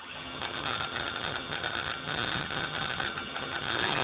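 Small camera drone's motors and propellers starting up abruptly, then whining steadily, heard close up through the drone's own camera. Near the end the pitch shifts as the throttle changes.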